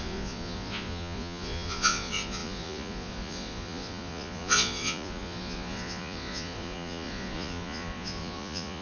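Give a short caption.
Steel spoon scraping and tapping on bread slices as tomato ketchup is spread.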